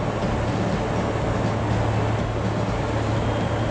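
Steady mechanical drone of a railway station platform: an even rumble with a constant low hum that does not change.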